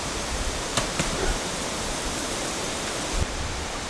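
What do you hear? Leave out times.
A compound or recurve bow being shot.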